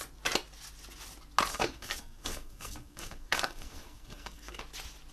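A deck of large, thick-stock tarot cards being shuffled by hand: an irregular run of quick card slaps and swishes.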